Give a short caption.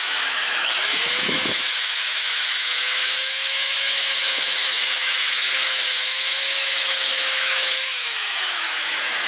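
Electric drill spinning a sanding disc against a wooden guitar body: a steady motor whine over the hiss of the abrasive. The drill winds down and spins back up several times.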